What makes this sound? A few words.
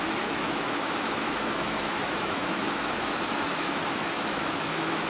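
bird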